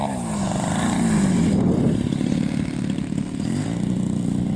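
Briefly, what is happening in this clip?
Radio-controlled aerobatic model plane's engine and propeller running as the plane lands and rolls out on grass, the engine note rising and falling several times.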